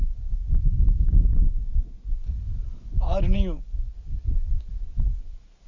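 Wind buffeting the microphone in uneven low rumbling gusts, with a man's voice briefly sounding one drawn-out word a little past halfway.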